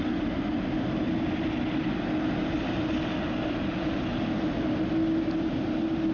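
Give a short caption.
Jet engine noise from a twin-engine regional jet at takeoff thrust as it rolls, lifts off and climbs away. A steady tone holds throughout, and the level stays even.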